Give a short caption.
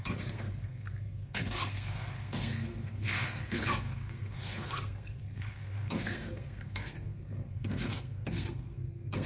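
Metal spatula and spoon scraping and clinking against a stainless steel wok as tofu, greens and meat in a little broth are stirred, in irregular strokes, over a steady low hum.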